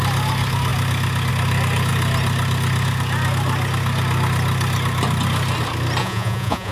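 Mahindra tractor's diesel engine idling steadily. Its note shifts about five and a half seconds in, and it fades out near the end.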